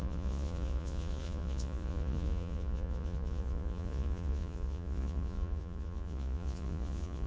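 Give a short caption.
Cabin sound of an Audi A6 C6's 2.4-litre V6 petrol engine driving at steady speed, mixed with road noise.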